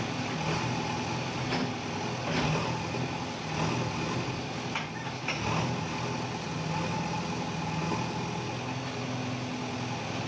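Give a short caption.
JCB 3DX backhoe loader's diesel engine running steadily under load while the backhoe bucket digs through brick rubble, with scattered knocks and clatters of bricks.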